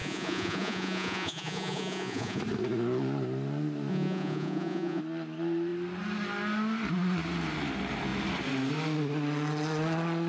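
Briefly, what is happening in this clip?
Hyundai i20 N Rally2 rally car's turbocharged four-cylinder engine revving hard, its pitch climbing and dropping again and again as the car shifts up through the gears, lifts and brakes for corners.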